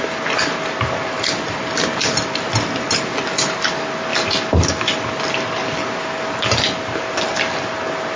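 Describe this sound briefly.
Close-up eating sounds of two people eating fried milkfish and rice with their hands: chewing, mouth clicks and sharp little clicks of fingers at the food.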